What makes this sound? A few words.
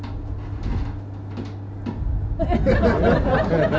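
laughter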